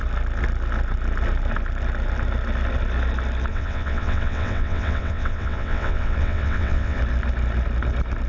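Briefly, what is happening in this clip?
Go-kart engine running steadily at speed, with a heavy low rumble and constant vibration rattle picked up through the camera's loosely secured mount on the kart's front plastic fairing.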